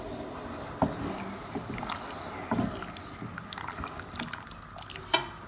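Wooden spoon stirring tomato soup in a metal saucepan: soft liquid sloshing with a few light knocks of the spoon against the pan.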